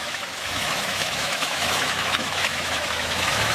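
Off-road 4x4 SUV engine pulling through deep mud while the tyres churn and splash through wet ruts. It gets louder about a second in.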